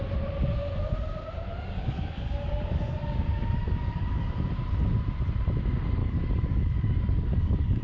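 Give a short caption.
Metroboard X electric skateboard riding over brick pavers.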